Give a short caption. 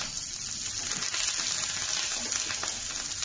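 Fresh curry leaves sizzling and crackling in hot sesame oil in a small tempering pan, frying with mustard seeds and dal for a South Indian tadka. A steady hiss with many fine crackles.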